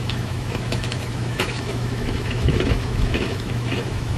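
Chewing a crisp butter coconut cookie: scattered small crunchy clicks, a few louder near the middle, over a faint steady low hum.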